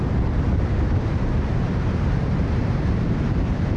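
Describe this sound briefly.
Loud, steady rush of wind buffeting a body-mounted camera's microphone during a wingsuit flight: the airflow noise of high-speed gliding flight.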